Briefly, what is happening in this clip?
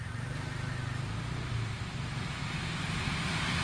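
CC206 diesel-electric locomotive hauling a passenger train.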